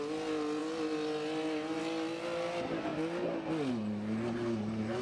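Engine of a 4x4 off-road SUV running hard at steady revs. The pitch rises briefly and then drops sharply as the vehicle passes close by, about three and a half seconds in. It runs on at a lower pitch with small rises and dips as it drives away across the dirt track.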